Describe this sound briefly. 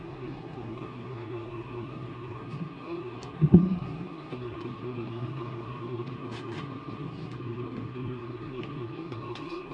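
Steady electrical hum made of several even tones.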